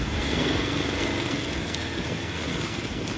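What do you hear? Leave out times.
Lifan 250 dirt bike engine running as the bike rolls slowly over rough grassy ground.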